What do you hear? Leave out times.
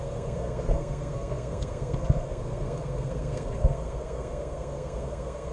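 Radio-controlled car driving over concrete and grass: a steady rumble from its tyres.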